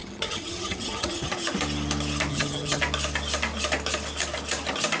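Wire whisk beating a thin gram-flour batter in a steel bowl, the wires clicking and scraping against the bowl several times a second.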